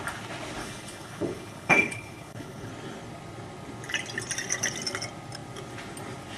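A single sharp glass clink with a short ring about one and a half seconds in. Then water is poured through a glass funnel into a glass graduated cylinder for about a second, splashing and trickling.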